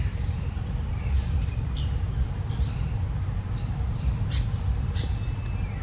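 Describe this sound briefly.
Wild birds chirping with short, scattered calls over a steady low rumble.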